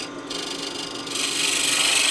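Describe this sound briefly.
Scraper cutting spinning wood on a lathe, taking the box part down to fit: three passes of rasping hiss.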